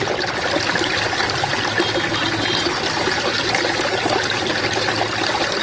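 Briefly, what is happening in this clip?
Chopped shallots and garlic frying in hot oil in a wok, a steady faint sizzle as they cook toward golden brown.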